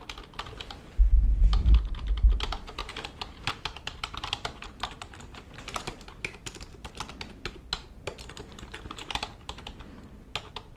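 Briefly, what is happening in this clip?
Typing on a computer keyboard in irregular runs of quiet clicks.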